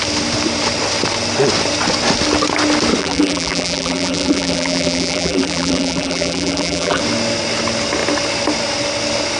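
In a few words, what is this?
horse hooves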